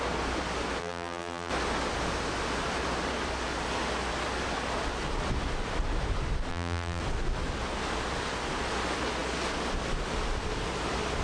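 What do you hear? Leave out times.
Wind buffeting the microphone.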